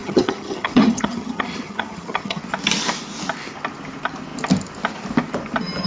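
Ticking and knocks of a wooden kitchen wall clock and its movement as the case is handled and turned over on the bench, with one sharp knock about half a second in. Near the end its gong rod starts ringing, a sustained metallic tone with several overtones.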